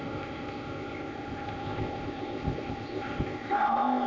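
Electric commuter train approaching with a steady rumble, then its horn gives one short blast of under a second near the end: a driver's greeting toot.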